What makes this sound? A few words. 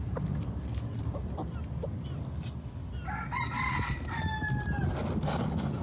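rooster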